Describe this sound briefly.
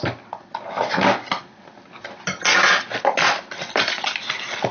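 Plastic wrapping and card packaging crinkling and tearing as a sealed box of hockey cards is opened. It goes in scattered crackles and clicks.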